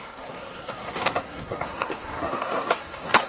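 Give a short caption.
Skateboard wheels rolling on concrete in several separate runs, broken by sharp clacks of the board popping and landing tricks.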